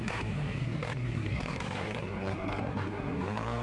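Honda Wave 125's single-cylinder four-stroke engine revved hard again and again, its pitch swinging up and falling back.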